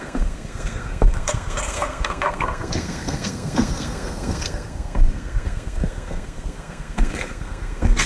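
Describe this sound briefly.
Scattered knocks and bumps of a paddle and a racing kayak being handled on a modular plastic floating dock.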